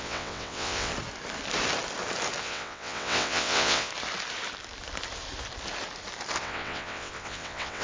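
Compost and manure being poured from a plastic bag into a wheelbarrow of soil: a continuous rushing patter that swells and eases, loudest about three seconds in, with the bag rustling.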